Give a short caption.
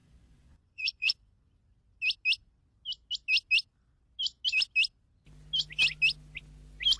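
Rain quail calling.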